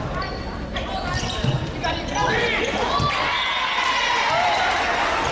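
Indoor volleyball rally in a gym: several sharp ball hits with short high squeaks, then from about two and a half seconds in, loud shouting and cheering from players and spectators that carries on to the end.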